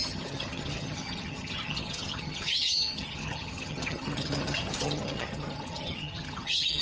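Water from a hose runs steadily and splashes off a wet kitten onto a stainless-steel sink. Three short, high chirps stand out over it: one at the start, one about two and a half seconds in, and one about six and a half seconds in.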